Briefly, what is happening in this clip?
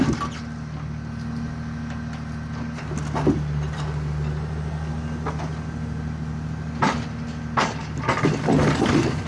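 Forestry forwarder's diesel engine running steadily as its hydraulic crane loads logs, with a few short, loud knocks of logs striking the load.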